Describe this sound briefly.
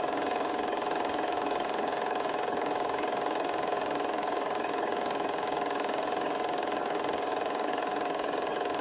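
Home-movie film projector running: a steady mechanical whir with a few held tones, unchanging throughout.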